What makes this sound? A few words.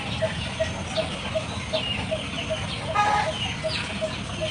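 chicken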